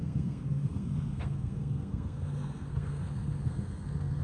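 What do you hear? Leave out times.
Fishing boat's engine running with a steady low hum, along with a few faint ticks.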